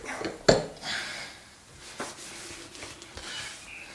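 Heavy metal lathe compound-slide parts being handled and set down on a cloth-covered bench: one sharp knock a little under a second in, a couple of lighter knocks, and soft rustling of cloth in between.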